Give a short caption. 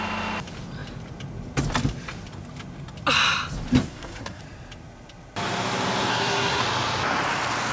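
Unprocessed sound of a small car driving.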